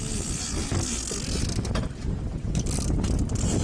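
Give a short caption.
Conventional fishing reel being cranked to haul up a hooked Humboldt squid, its gears and clicker ticking over and over, over a steady low rumble of wind and the boat.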